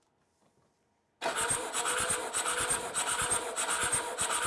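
Starter motor cranking a Mercedes-Benz five-cylinder turbo diesel over for a compression test on cylinder one, with the engine not firing. A fast, rasping churn with even compression pulses starts suddenly about one and a half seconds in.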